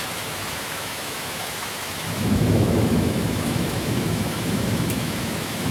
Rende 2nd Rd., Bade Dist. - Afternoon thunderstorms
Afternoon thunderstorms
Zoom H2n MS+XY+ Spatial audio